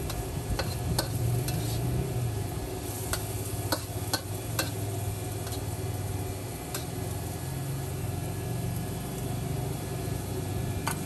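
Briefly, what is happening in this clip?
Noodles stir-frying in a hot wok: a steady sizzle over a low rumble, with frequent sharp scrapes and clinks of a metal spatula against the wok.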